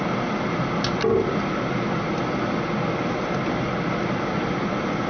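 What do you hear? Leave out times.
Hand tapping a thread in steel with a T-handle tap wrench.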